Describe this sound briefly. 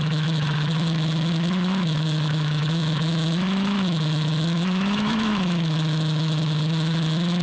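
FTX Frenzy nitro RC buggy's small glow-fuel two-stroke engine, very loud from a camera mounted on the car.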